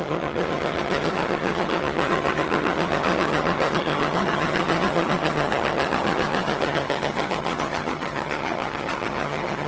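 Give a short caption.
NSW C30 class steam tank locomotive 3112 working a passenger train.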